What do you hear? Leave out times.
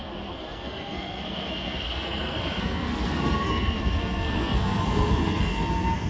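Southeastern Class 465 Networker electric multiple unit running into the platform, its wheels rumbling on the track.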